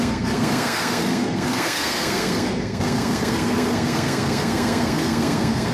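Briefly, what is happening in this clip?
Race-built Chevrolet Camaro V8 with two four-barrel carburetors, running loudly and steadily.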